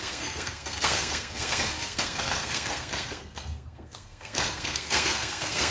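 Close-up eating and drinking noises: crisp rolled wafers being bitten and crunched, and juice sipped through a straw, in uneven spells with a short lull in the middle.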